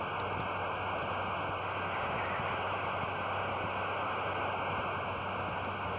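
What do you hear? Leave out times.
Steady static hiss of an open air-to-ground radio channel with no one talking.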